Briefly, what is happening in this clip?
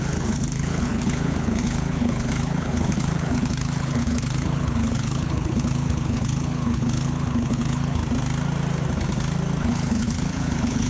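Briggs & Stratton engine on a Saber lawn tractor starting on starter fluid with full choke.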